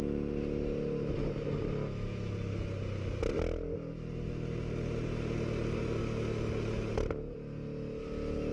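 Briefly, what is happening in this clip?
Porsche mid-engine sports car's boxer engine and exhaust under hard driving, pulling through the gears with a short break in the sound at each of several shifts.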